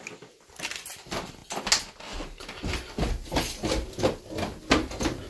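Footsteps going down wooden stairs: a run of irregular soft thuds and knocks, about two or three a second, with clothing and handling rustle.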